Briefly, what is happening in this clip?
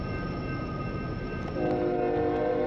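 Grade-crossing signal bell ringing steadily.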